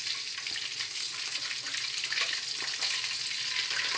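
Thai fishcakes deep-frying in a wok of hot vegetable oil: a steady sizzle with fine crackling.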